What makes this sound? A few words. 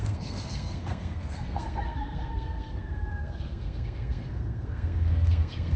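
bird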